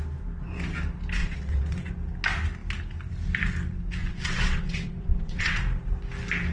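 Footsteps crunching on a gritty, debris-strewn concrete floor, about two steps a second.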